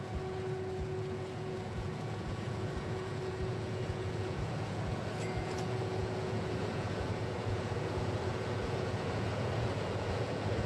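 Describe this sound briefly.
Krone BiG X self-propelled forage harvester chopping standing maize.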